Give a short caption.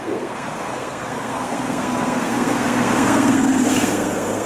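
Fire engine driving past at moderate speed, with lights but no siren.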